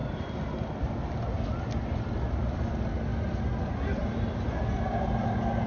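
Busy city street: steady traffic rumble mixed with the voices of passers-by, and a steady low hum that comes in about one and a half seconds in.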